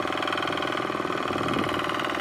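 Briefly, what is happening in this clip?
Single-cylinder diesel engine of a two-wheel walking tractor running steadily under load as it labours to pull a laden trailer through sticky mud.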